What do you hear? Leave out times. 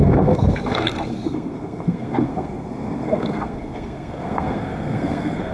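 Underwater sound of a diver working against a boat hull.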